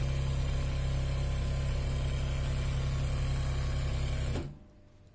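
Electric sewing machine running at a steady speed, quilting a diagonal line of stitches through fabric layered with polyester batting. It stops about four seconds in, leaving only a few faint clicks.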